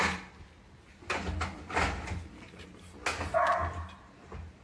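A dog barking, about four sharp barks spaced a second or so apart.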